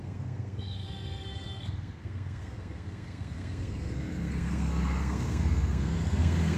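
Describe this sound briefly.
Road traffic passing.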